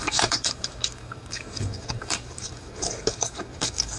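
A foil trading-card pack wrapper and cards handled by gloved hands: scattered soft crinkles and taps, with a few sharper clicks, the clearest about two and a half and four seconds in.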